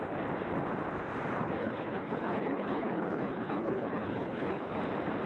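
Steady rushing of wind over an action camera's microphone as a skier descends a groomed run, mixed with the hiss of skis sliding on packed snow.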